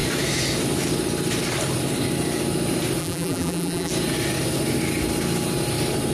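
Steady low mechanical hum of a kitchen appliance, with a faint click about four seconds in.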